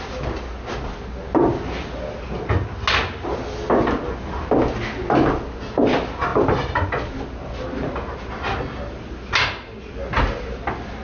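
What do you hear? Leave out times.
Wooden slats and braces of a folding field bed knocking and clattering against the wooden frame as they are set in place: about a dozen sharp knocks at uneven intervals.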